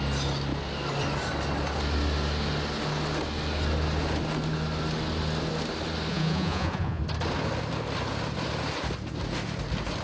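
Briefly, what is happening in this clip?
Tracked excavator's diesel engine running hard while its hydraulic demolition shear crunches and tears the aluminium skin and frame of an airliner fuselage, a dense grinding of crumpling metal.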